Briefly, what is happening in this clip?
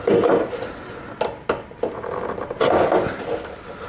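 A few short scrapes and knocks from hand work on a rusty exhaust hanger bracket under a car, with quieter stretches between them.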